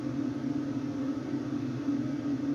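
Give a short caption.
A steady low machine hum, level and unchanging, like a motor or fan running.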